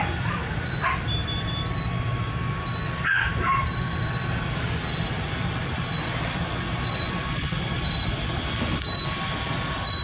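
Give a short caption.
A Class 4 therapy laser gives off evenly repeating faint beeps while it runs.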